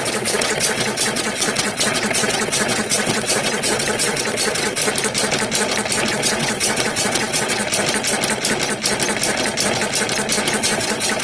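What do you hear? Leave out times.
Eachine ET1 model hit-and-miss gas engine running at speed, a fast, steady mechanical clatter, with its belt driving a small 12 V DC motor as a generator.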